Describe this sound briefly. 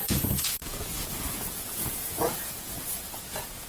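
Dogs playing on a tile floor.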